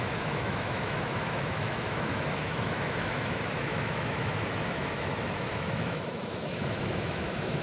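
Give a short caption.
Small waterfall pouring over a rock ledge into a pool: a steady rush of falling water.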